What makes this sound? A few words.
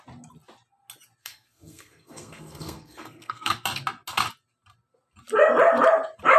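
dog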